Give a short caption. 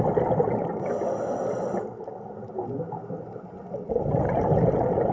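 A scuba diver breathing underwater through a regulator.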